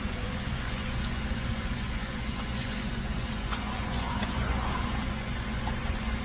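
Steady low outdoor rumble with faint rustles and light clicks, such as small feet shifting in dry leaf litter.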